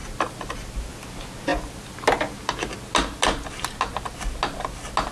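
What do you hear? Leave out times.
A screwdriver fastening the mounting screws of a be quiet! Pure Loop 2 all-in-one water cooler's pump block down onto the CPU.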